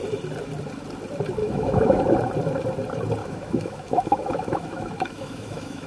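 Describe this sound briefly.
Scuba diver breathing through a regulator underwater.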